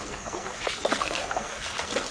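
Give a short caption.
Footsteps wading through a shallow jungle river.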